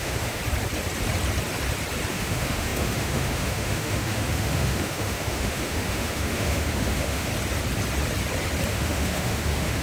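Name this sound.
rain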